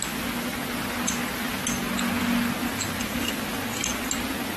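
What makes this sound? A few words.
miniature revolver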